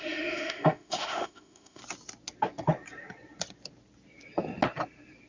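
Trading cards being handled: soft rustling and sliding, with several sharp clicks and taps.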